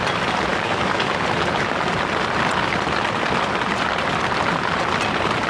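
Steady rain falling: an even hiss of many small drops.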